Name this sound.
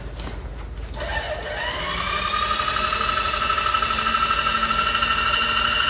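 electric motor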